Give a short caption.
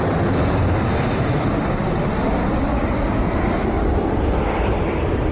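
Boeing 737 jet airliner passing close by.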